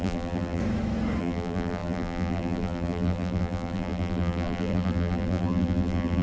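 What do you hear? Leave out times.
Interior noise of a Kawasaki Heavy Industries C151 metro train braking to a stop at a station.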